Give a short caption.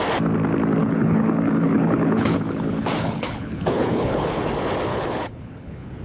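Battle sound from combat footage.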